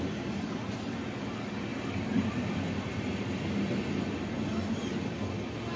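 Passenger train coaches rolling past close by on the adjacent track: a steady rumble of steel wheels on rail.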